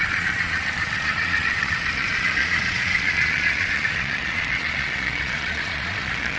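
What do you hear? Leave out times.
HO-scale model freight train running along the layout's track, a steady whirring rattle of its motor and wheels on the rails that slowly fades as the train moves away.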